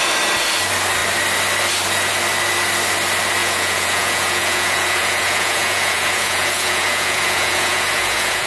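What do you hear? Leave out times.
A cordless drill spins a scrub brush against a carpet floor mat with a steady high whine.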